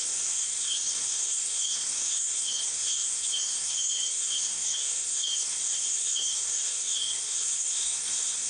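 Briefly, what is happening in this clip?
Handheld router on a bed-rail router sled running with a high steady whine as it skims about 1/16 inch off an oak panel.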